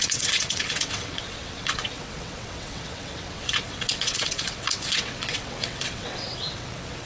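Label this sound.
clicks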